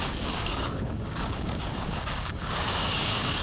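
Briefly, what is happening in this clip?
Wind buffeting a GoPro's microphone during a fast ski descent, a steady low rumble.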